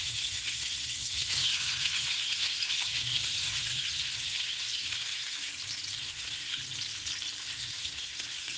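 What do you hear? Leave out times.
Freshly added sliced onions sizzling in hot oil in a stainless steel pot as they start to fry, stirred with a wooden spoon.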